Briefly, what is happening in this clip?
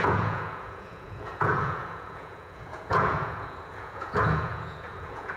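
Squash rally.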